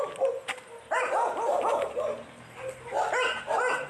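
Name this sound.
dog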